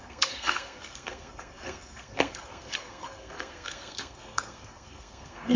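A person chewing food with the mouth closed, heard close up as soft irregular clicks, with a louder mouth sound near the end.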